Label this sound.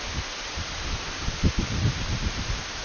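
wind noise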